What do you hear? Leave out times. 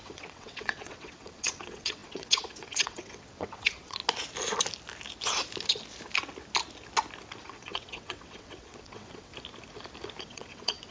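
A person biting, tearing and chewing a large piece of braised meat close to the microphone: irregular clicks and smacks of mouth sounds, a few louder bites.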